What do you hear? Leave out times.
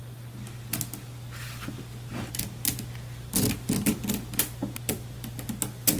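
Small neodymium magnetic balls clicking and snapping together as they are handled and pressed into place, in irregular sharp clicks and quick runs of clicks, over a steady low hum.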